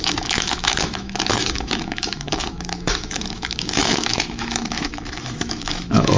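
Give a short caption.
Foil wrapper of a Panini Mosaic trading-card pack being torn open and crumpled by gloved hands: a run of crinkling and crackling with sharp snaps of the foil.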